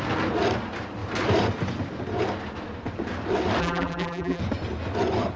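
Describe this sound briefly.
Freight train running, its wagons rattling and clattering over the rails.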